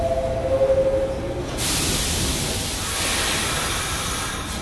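R46 subway car standing at the platform: a two-note descending chime for about a second and a half, then, about two seconds in, a sudden steady hiss of released air over a low rumble.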